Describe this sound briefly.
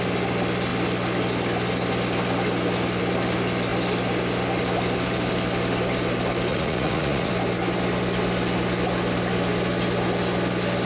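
Aquarium pump running: a steady low hum with a hiss of moving water over it.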